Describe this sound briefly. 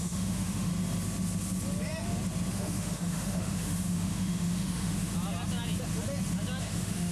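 Backhoe loader's diesel engine idling steadily close by, a loud even rumble, with men's voices faintly heard over it now and then.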